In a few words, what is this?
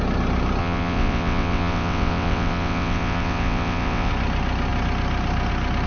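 diesel engine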